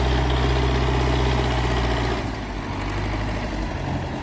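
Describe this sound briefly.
Tractor's diesel engine running steadily while it slowly pulls a trolley heavily loaded with sugarcane.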